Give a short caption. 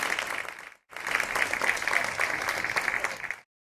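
Audience applauding, a dense patter of many hands clapping.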